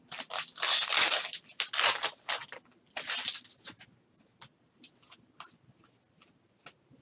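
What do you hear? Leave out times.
Foil wrapper of a 2020 Contenders football card pack being torn open and crinkled.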